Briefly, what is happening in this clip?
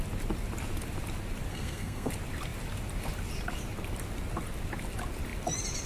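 Small wooden boat being paddled on a river: a steady low rumble of water against the hull with scattered small knocks and drips from the paddle.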